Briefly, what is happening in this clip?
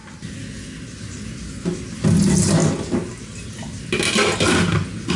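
Push-button pump salad spinner being pumped.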